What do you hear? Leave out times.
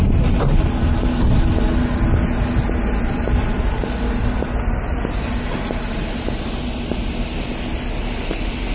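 Electric car on the move: a steady low rumble of road and tyre noise with no engine note.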